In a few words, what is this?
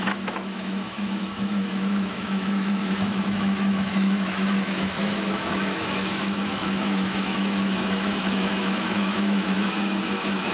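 steam locomotive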